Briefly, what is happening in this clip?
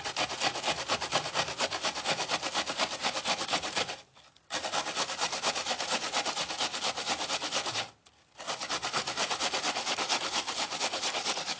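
A kitchen knife making scattered light clicks and scrapes while an onion is trimmed.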